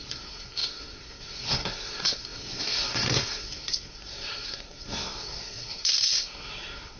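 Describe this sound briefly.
Handling noise at a workbench: a circuit board turned over and wire strippers picked up and set down, giving scattered clicks and light taps.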